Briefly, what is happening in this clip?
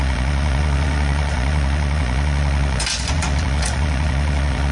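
Wacker Neuson EZ38 mini excavator's diesel engine idling steadily.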